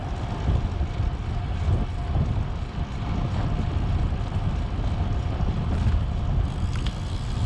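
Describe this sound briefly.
Wind buffeting the microphone of a camera on a moving bicycle, a steady low rumble of wind and tyre-on-road noise.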